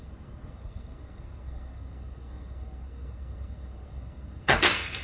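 A .22 calibre Beeman QT-GP spring-powered air rifle firing a single shot near the end, a sharp crack with a short tail. Before it there is only a low steady rumble.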